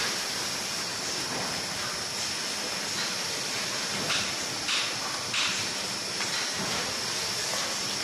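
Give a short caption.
Steady running noise of a cardboard-box covering production line: an even hiss with a high, steady whine, broken by a few sharp taps.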